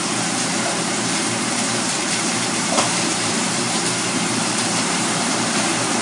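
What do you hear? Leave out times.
Steady rushing kitchen background noise, with a few scattered sharp taps of a Misono chef's knife against a cutting board as garlic is sliced and minced.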